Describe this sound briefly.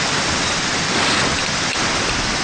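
Nylon tent fabric rustling as it is handled while a tent pole is worked into it, over a steady hiss.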